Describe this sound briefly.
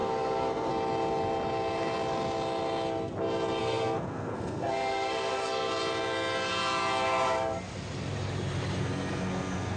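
Kansas City Southern de México diesel locomotive's air horn sounding for a highway crossing: a long blast, a short one.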